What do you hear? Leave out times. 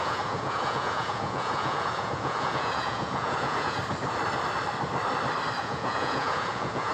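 Electric multiple unit (EMU) local train running past close by: a loud, steady rush of wheels on rail with a regular pulsing clatter.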